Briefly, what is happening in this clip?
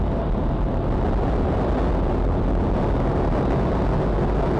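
Loud steady drone of a skydiving jump plane's engine and propeller heard inside the cabin.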